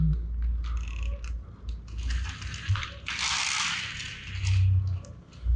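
Plastic toys being handled and pushed along a hard floor: scattered light clicks and rattles, with a louder rustling scrape a little after halfway.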